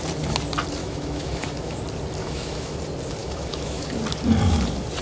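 Wild boar giving a short, low grunt about four seconds in, over faint scattered crackles of dry leaf litter.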